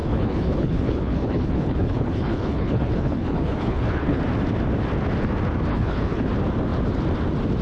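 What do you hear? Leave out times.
Steady road and wind noise of a car driving at freeway speed, a constant low rumble of tyres and engine with wind buffeting the microphone.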